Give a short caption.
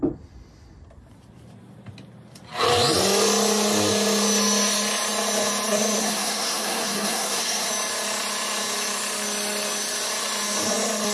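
A few light knocks.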